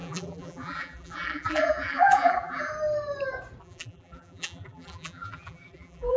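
A rooster crowing about half a second in, one long call that ends in a falling note, followed by scattered sharp clicks and smacks of eating by hand. A second long call begins near the end.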